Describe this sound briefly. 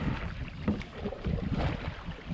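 Canoe paddling: paddle blades dipping and pulling through the water in irregular strokes, with splashes and reeds brushing along the hull.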